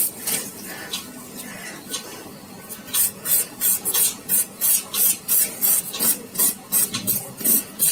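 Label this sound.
nail file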